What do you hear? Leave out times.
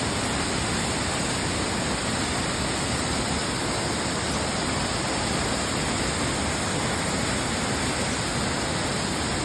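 Waterfall: water falling down a rock face, a loud, steady, even rush.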